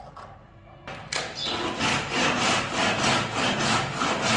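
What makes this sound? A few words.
woodworking hand tool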